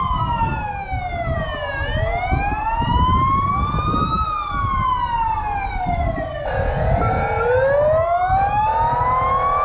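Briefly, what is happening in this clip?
Several fire engine sirens wail at once, each rising and falling slowly and out of step with the others, over the low rumble of truck engines.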